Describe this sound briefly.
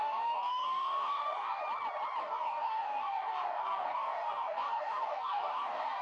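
Several ambulance sirens sounding at once as a column of ambulances passes.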